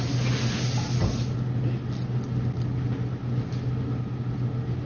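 Fingers pulling the seeds out of soft dates: faint sticky clicks and small knocks over a steady low hum. A soft hiss stops about one and a half seconds in.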